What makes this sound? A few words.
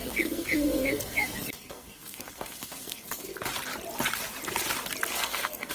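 birds, food mixing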